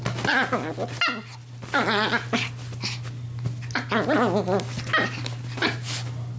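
Small dog growling and snarling angrily in several wavering bursts, with short sharp snaps and clicks between them. A steady low hum runs underneath.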